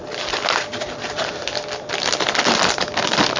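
Metallised anti-static bag crinkling as it is handled, in a few separate crackles at first and then more continuously near the end.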